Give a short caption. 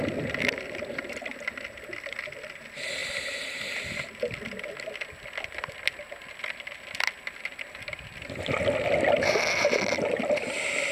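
A diver breathing underwater through a regulator.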